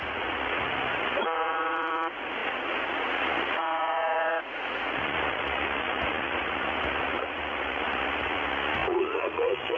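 Shortwave broadcast of the Russian 'Buzzer' station UVB-76 over radio static: a short, monotonous buzz tone repeats about every two and a half seconds, the station's 25 buzzes a minute, sounding twice in the first half. Then static alone, and near the end a voice speaks through the static.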